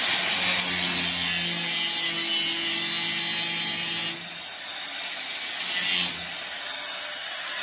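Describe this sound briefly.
Handheld grinder with a cut-off wheel cutting through the rusty sheet steel of a 1968 Pontiac Firebird's inner wheel house.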